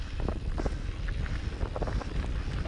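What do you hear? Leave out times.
Mountain bike riding over rough trail: wind buffeting the camera microphone, with frequent clicks, rattles and knocks from the bike.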